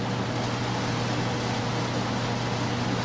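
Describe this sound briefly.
Large belt-driven wall-mounted exhaust fan running steadily: a loud, even low hum with a rush of air over it.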